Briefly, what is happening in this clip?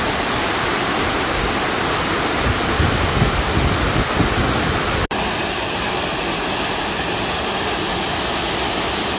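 Waterfall pouring over a rock ledge into a pool: a steady, even rush of falling water.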